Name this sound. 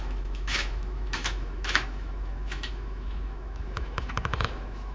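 wooden house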